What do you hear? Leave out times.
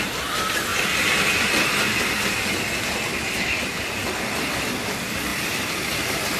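HO-scale model freight train rolling past on the track, led by Athearn EMD GP50 diesel locomotives.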